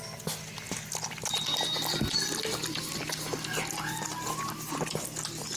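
Mother dog licking and chewing while whelping: wet mouth clicks and rustling against towels, with a dull thump about one and a half seconds in.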